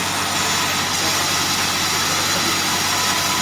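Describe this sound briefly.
Band sawmill running with a steady machine drone, its drive and band blade turning continuously.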